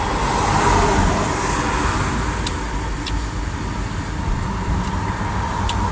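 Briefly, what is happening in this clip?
Steady rumbling outdoor noise that swells and eases slowly.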